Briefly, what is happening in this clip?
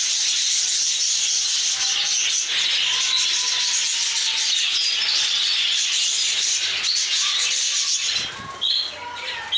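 A flock of budgerigars chattering continuously in a dense, high-pitched twitter.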